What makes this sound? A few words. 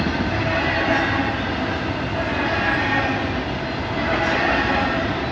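freight train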